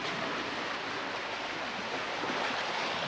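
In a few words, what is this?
ocean waves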